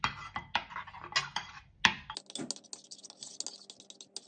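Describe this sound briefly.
Metal spoon stirring condensed milk into mango puree in a ceramic bowl, clinking and scraping against the bowl in quick, regular strokes.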